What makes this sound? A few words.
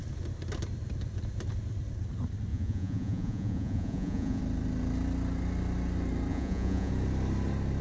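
ATV engine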